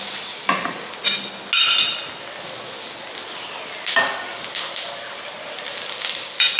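Oiled egg-stuffed chapati sizzling on a dosa griddle over a low flame, with a spatula and a steel spoon pressing it down against the pan. Half a dozen sharp clicks of the utensils on the griddle, the loudest about one and a half seconds in.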